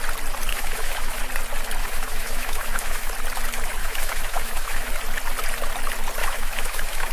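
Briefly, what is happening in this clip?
Steady rush of running water, like a stream, over a constant low hum, with a fast, even pulsing in loudness.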